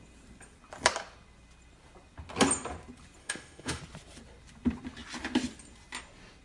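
A refrigerator door being opened and a husky puppy scrambling into the bottom of the fridge: a run of separate knocks, bumps and rattles, with the sharpest about a second in and near the middle.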